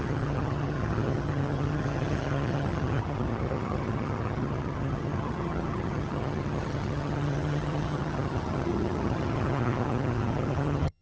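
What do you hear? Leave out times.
Steady low rumble of engines.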